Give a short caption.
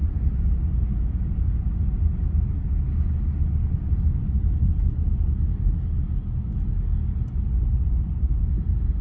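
Road noise inside a moving car's cabin: a steady low rumble of tyres and engine.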